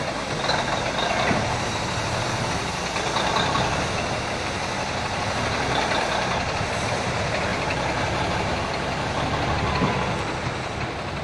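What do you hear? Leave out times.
Diesel engine of a semi-truck loaded with wood chips, running steadily as the truck works slowly through deep mud.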